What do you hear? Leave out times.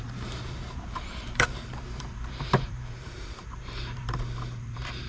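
Scattered sharp clicks and taps of wires and terminal parts being handled in the wiring compartment of a ChargePoint EV charger, over a steady low hum.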